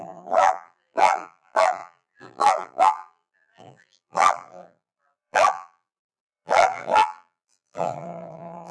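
Small long-haired dog growling at a stone on the ground, then barking in a string of about ten short, sharp barks spaced unevenly. Near the end it gives another long growl that ends in a bark.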